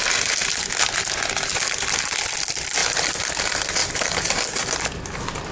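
Small plastic seasoning sachet of dried flakes crinkling as it is handled and emptied into a plastic bowl. The crackling is dense for about five seconds, then dies down near the end.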